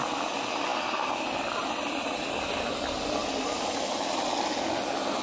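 Aerosol whipped-cream can spraying in one continuous, steady hiss.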